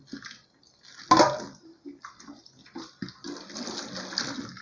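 Water poured from an aluminium pot into a stainless steel sink, splashing onto soapy water, with a steady pour near the end. A loud knock comes about a second in.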